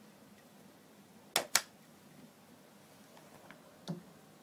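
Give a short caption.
Sharp plastic clicks from handling the Cup Noodle-shaped USB humidifier.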